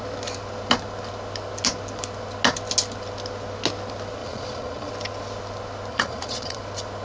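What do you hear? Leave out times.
Irregular light taps and clicks of craft supplies being handled and set down on a work table, over a steady low hum.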